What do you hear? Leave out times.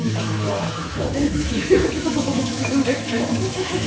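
Coffee being slurped loudly off cupping spoons, the hard aspirated slurp tasters use to spray coffee across the palate.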